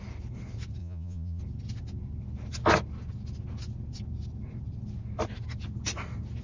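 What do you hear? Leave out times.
A hex T-handle wrench being turned to back a bolt out of an RC monster truck's metal servo saver: scattered light metal clicks and scraping as tool and parts are handled.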